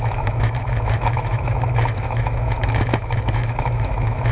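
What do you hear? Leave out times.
Steady low rumble of wind and road vibration picked up by a handlebar-mounted GoPro as the bicycle rolls over wet pavement. Small ticks and rattles come through throughout.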